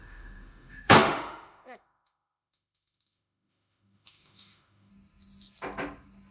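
A single 9mm pistol shot about a second in, ringing briefly in the indoor range. A much fainter clank and a few light clinks follow near the end.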